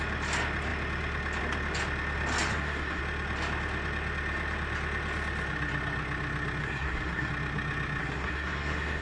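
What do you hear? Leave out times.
Heavy engine running steadily, with a few faint clicks.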